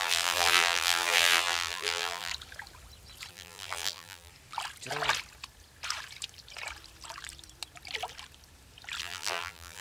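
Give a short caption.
Hands and feet splashing and sloshing through shallow muddy water: scattered short splashes.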